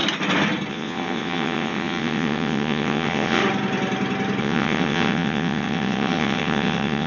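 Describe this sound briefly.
John Deere 318 garden tractor's Onan flat-twin engine being cold-started after sitting three weeks.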